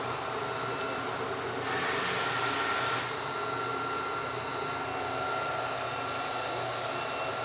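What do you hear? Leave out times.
Steady whine and hum of running industrial equipment, with several steady tones.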